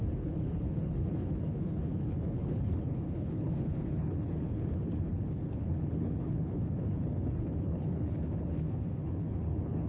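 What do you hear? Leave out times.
Jet airliner cabin noise at a window seat during the takeoff roll, liftoff and initial climb: the engines and rushing air make a loud, steady roar that is strongest in the bass.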